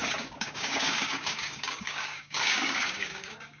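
A tower of large plastic building blocks toppling and spilling onto the floor: a dense clatter of many bricks in two waves, with a brief pause about two and a half seconds in, fading toward the end.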